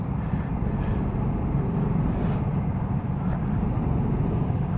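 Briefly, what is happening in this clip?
Go-kart engines running on the track as a steady, continuous drone.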